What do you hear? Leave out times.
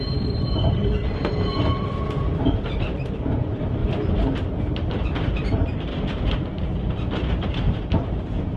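Manx Electric Railway Winter Saloon No.21 electric tramcar running, heard from inside its wooden saloon: a steady rumble of wheels and running gear, with frequent clicks as the wheels pass over rail joints.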